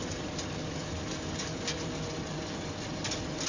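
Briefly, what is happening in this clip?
Kartar combine harvester at work in rice: a steady, loud diesel running note with the header's reel and cutter bar clattering, and many sharp clicks and crackles as the stalks are cut and fed in.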